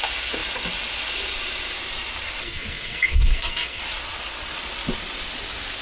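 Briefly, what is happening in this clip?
Ground beef and onions sizzling steadily in a frying pan as they are sautéed and stirred.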